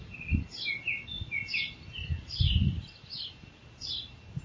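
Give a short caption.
Songbirds chirping.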